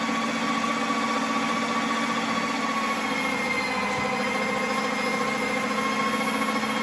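Electric meat grinder running as it grinds goose breast meat: a steady motor hum with a higher whine, dipping slightly in pitch about halfway through.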